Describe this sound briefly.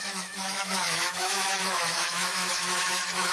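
Small electric GOOSKY S2 RC helicopter in flight, its motor and rotor making a steady insect-like buzzing whine whose pitch wavers as it manoeuvres.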